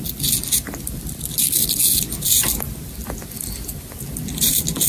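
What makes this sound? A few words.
sugar glider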